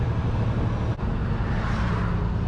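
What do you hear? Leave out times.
Straight-piped Caterpillar C15 diesel in a Kenworth T800 pulling up through the gears of a 10-speed transmission.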